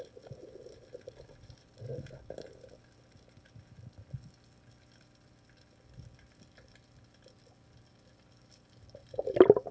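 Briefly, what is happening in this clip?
Water sloshing, splashing and bubbling around a diver's camera as he goes under and surfaces again, heard in bursts.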